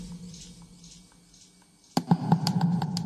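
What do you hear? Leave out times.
Sustained electric guitar notes from an instrumental track dying away.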